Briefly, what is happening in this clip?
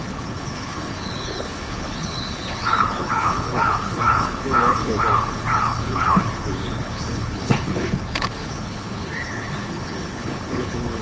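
A crow cawing in two bouts.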